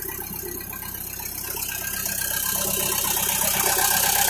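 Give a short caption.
A belt loader's engine idling steadily.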